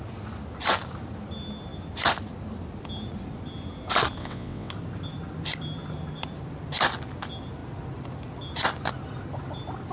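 Knife spine scraped down a ferrocerium rod (fire steel) again and again to throw sparks onto tinder: about seven short, sharp scrapes, one every second or two.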